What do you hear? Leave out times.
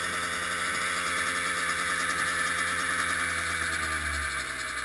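Kawasaki KX100 two-stroke dirt-bike engine idling steadily.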